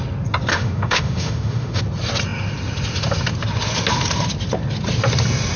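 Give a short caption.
Scattered light metallic clicks and taps of hands and tools handling the alternator and its fittings in a car's engine bay, over a low steady hum.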